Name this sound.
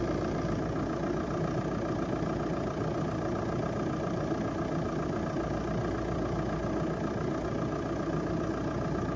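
car engine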